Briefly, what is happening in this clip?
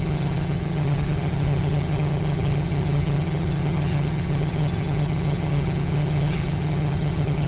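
Thermo King TriPac APU's small diesel engine idling steadily.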